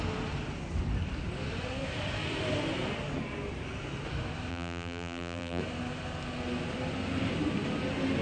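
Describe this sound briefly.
Claas Torion 1511 wheel loader's diesel engine working hard, its pitch rising and falling again and again as it pushes silage up the clamp and backs off, over a low rumble.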